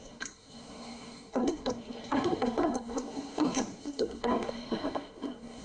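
Clicks and rattles of hands working small wiring parts and spade terminals inside a mini excavator's dash panel. They come in several quick clusters from about one and a half to four and a half seconds in.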